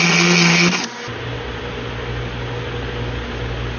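Cordless DeWalt drill running steadily at a single speed, driving a tap to cut threads into the end of a steel tie-rod tube, stopping abruptly about a second in. After it, a steady low hum with a faint hiss.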